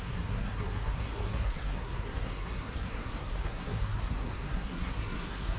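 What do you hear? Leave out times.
Steady noise with no distinct events: a strong low rumble with a hiss over it.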